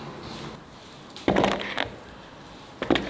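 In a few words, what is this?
bowl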